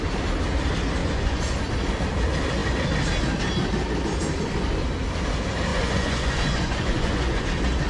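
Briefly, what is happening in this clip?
Freight train cars rolling past close by: a steady rumble and rattle of steel wheels on the rails.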